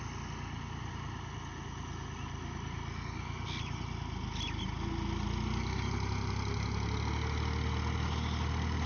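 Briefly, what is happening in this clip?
Massey Ferguson 240 tractor's three-cylinder diesel engine running steadily while working a rear blade through soil.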